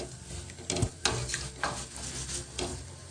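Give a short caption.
A spoon stirring and scraping in a metal pot of fish broth as flour is sprinkled in to thicken it into pirão, with scattered faint clicks of the spoon against the pot over a faint low hum.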